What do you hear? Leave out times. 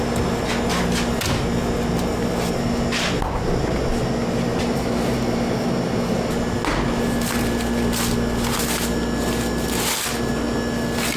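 Hands handling laminated dough: a stainless refrigerator door opening, plastic cling wrap crinkling as the dough block is unwrapped, and scattered knocks, over a steady hum of kitchen equipment.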